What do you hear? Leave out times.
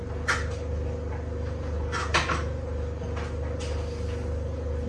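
A few light knocks and clatter of food being prepared at a kitchen worktop.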